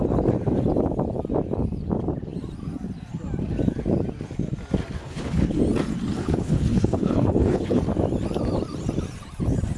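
Small electric radio-controlled off-road trucks racing over a dirt track, under indistinct voices of people close by, with a dense rumbling noise throughout.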